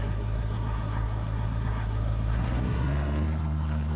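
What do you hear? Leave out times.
Minneapolis-Moline G900's LP-gas six-cylinder engine running as the tractor drives along.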